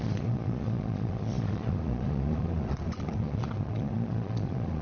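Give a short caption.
Steady low mechanical hum, like a kitchen motor or fan running, with scattered light clicks and taps from handling food and eating from a noodle cup with a spoon.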